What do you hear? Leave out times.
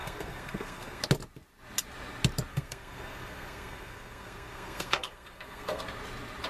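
Scattered clicks and knocks from handling a capacitor and meter test leads while the new run capacitor is set into its mounting in an air handler, over a steady low hum.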